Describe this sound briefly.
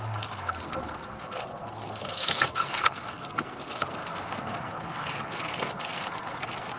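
A small brush scrubbing grime out of the ports of a 1997 SVT Cobra's IMRC intake runner plate.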